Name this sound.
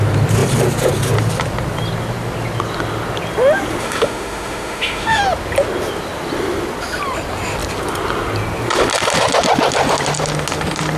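magpie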